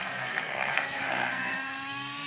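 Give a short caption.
Align T-Rex 600 radio-controlled helicopter in flight, its rotor and drive giving a whine that wavers up and down in pitch as it manoeuvres.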